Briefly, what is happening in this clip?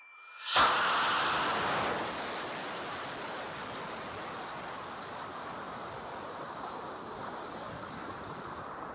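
High-power dual-deploy rocket heard from its onboard camera.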